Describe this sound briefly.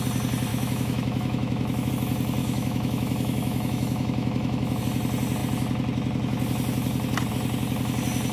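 Stihl 070 two-stroke chainsaw idling steadily with its chain stopped, an even low engine note.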